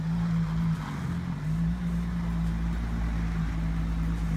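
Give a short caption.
Ferrari LaFerrari's V12 engine idling steadily.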